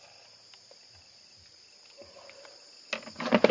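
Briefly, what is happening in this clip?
Night insects such as crickets trilling steadily.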